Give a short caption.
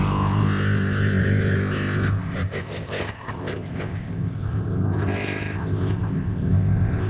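Honda CRF450RX dirt bike's single-cylinder four-stroke engine revving hard and easing off as it rides the jumps, its pitch climbing and dropping several times.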